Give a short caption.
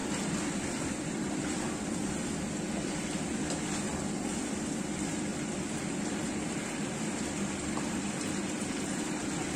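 Chicken wings and potato chunks sizzling steadily as they fry in a pan.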